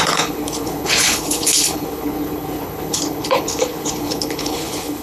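A quick cluster of clicks as a spice jar is handled, then two short soft rustles of dried oregano being measured out with a measuring spoon, and a single sharp tap about three and a half seconds in, over a faint steady hum.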